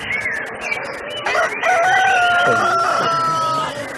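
A rooster crowing once: a long drawn-out call starting about a second in, held for about two seconds and sinking slightly in pitch before it stops.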